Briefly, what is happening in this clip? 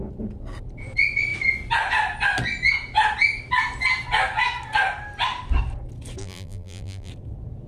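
A dog barking in three bouts of rapid, repeated barks, with light sharp taps of a knife on a plastic cutting board as raw chicken is cut.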